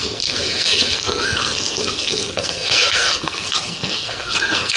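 Fingers mixing and scooping rice and curry on ceramic plates, with soft wet squishing and scattered sharp clicks against the plates. A short high chirp that rises then levels off repeats about every second and a half.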